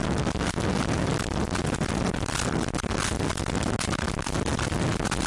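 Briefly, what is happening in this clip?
Motorcycle riding at speed on a wet road: a steady rush of wind buffeting the camera's microphone, fluttering constantly, over road and tyre noise.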